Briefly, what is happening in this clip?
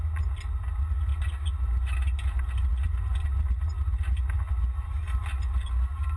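Golf cart driving, heard mainly as a heavy low rumble of wind and motion on the cart-mounted camera's microphone.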